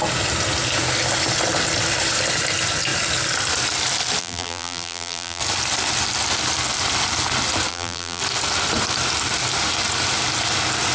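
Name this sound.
deep frying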